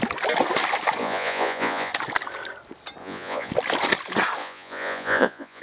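Common carp splashing in shallow water at the bank as it is grabbed by hand: an irregular run of wet slaps and splashes.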